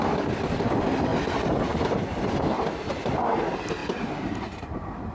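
Indian Railways passenger coaches rushing past at close range, a loud steady rumble with repeated clatter of the wheels over the rail joints. The sound fades as the last coach passes and the train draws away, then cuts off abruptly near the end.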